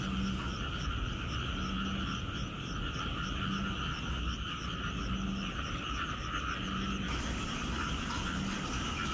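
A chorus of frogs calling steadily in layers, with a low croak repeating about every second and a half and a quick high pulsing that stops about six and a half seconds in.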